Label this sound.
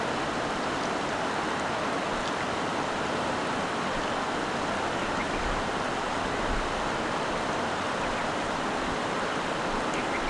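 ambient noise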